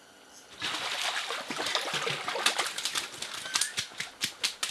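A hooked fish splashing as it is hauled up out of the ice hole about a second in, then flopping and slapping on the ice in quick, irregular smacks.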